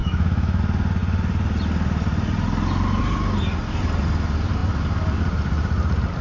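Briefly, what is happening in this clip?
Motorcycle engine running at low speed as the bike is ridden slowly: a steady low engine note.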